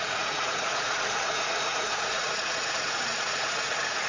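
Small battery-powered motor of a plastic sewing machine running at very high speed, driving its needle mechanism with a steady, even whir.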